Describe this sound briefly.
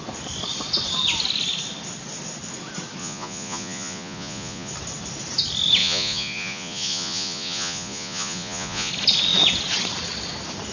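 Birds chirping in short repeated calls over a steady high-pitched insect drone, like crickets or cicadas.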